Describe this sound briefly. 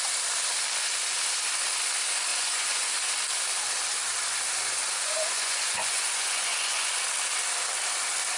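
Chicken and kielbasa frying in a skillet with a steady, soft sizzle.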